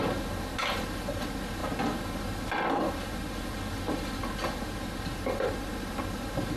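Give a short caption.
Dough being floured and handled on a wooden board: several short knocks and thuds.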